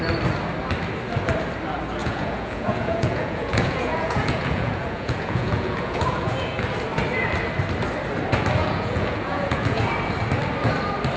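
Basketballs bouncing on a hardwood gym floor, irregular sharp thuds several times a second, over the indistinct chatter of people in the gym.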